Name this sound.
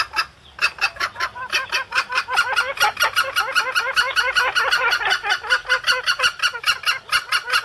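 junglefowl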